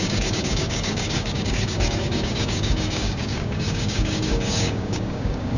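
Alcohol marker tip scrubbing across paper in quick, repeated back-and-forth strokes while colouring in an area.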